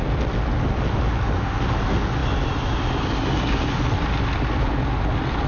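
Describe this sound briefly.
Wind buffeting the microphone of a camera on a road bike moving at about 30–36 km/h: a loud, steady low rumble that runs without a break.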